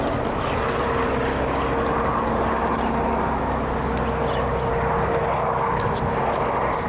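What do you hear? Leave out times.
A steady, engine-like drone with outdoor background noise and a few faint ticks.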